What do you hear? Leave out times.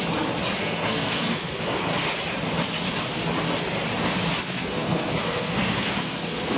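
Automatic sheet-metal slitting machine running: its sheet feeder, conveyor and rotary carbide slitter cutters make a steady mechanical clatter with faint regular clicks.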